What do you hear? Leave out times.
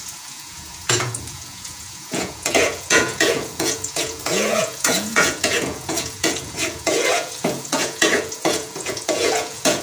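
Sliced onions sizzling in hot oil in an aluminium pot, being browned till golden.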